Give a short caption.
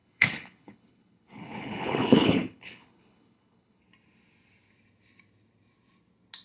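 Aluminium cider cans and their plastic four-pack carrier being handled.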